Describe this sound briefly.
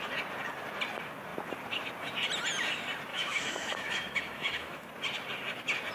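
A flock of black-headed gulls calling, with many short cries overlapping in a busy chatter. A few sharp clicks cut through.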